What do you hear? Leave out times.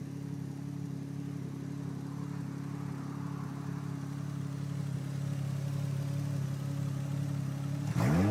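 Toyota 1JZ-GTE 2.5-litre twin-turbo straight-six idling steadily.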